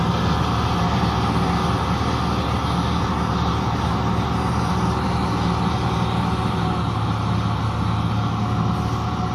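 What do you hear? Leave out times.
Heavy diesel engines of a farm tractor and a fertilizer spreader truck working under load as the stuck truck is pulled out of the mud.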